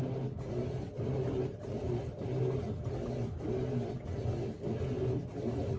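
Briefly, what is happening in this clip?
Electrolux Turbo Flex LQ11 top-load washing machine agitating a full tub: the motor hums and the agitator churns the laundry back and forth in a steady, repeating rhythm.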